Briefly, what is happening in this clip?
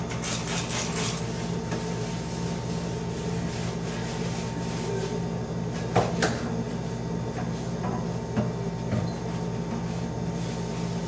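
Hand-washing dishes at a kitchen sink: a few sharp knocks and clinks of dishes against the sink.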